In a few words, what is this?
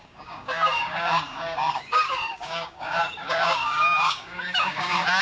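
goose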